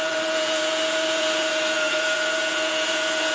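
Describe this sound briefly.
CNC router spindle running steadily while it takes a light pass, a little over 1/32 inch deep, along a dado in the case side. It is faint.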